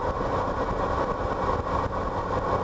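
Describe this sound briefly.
A car driving steadily, its engine giving a constant drone that neither rises nor falls in pitch.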